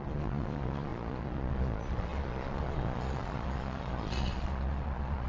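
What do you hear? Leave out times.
Steady outdoor city ambience: a low rumble and hiss of distant traffic and open air.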